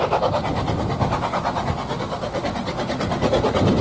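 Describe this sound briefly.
Narrow-gauge steam locomotive hauling a train and approaching, growing louder throughout.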